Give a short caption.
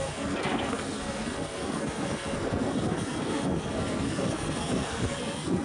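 Volvo crawler excavator running steadily as it swings its upper body and works its boom.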